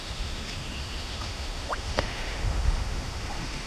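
A songbird warbling over a low rumble of wind on the microphone, then a quick rising swish and a click about two seconds in as a fishing lure is cast out on rod and line.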